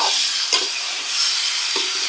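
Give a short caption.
Frying in a kadhai: a faint sizzle.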